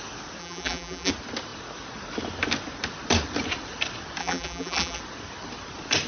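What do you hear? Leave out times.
Light, irregular clicks and taps of plastic Lego pieces being handled and pressed together.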